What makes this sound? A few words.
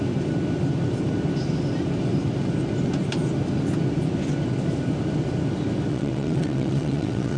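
airliner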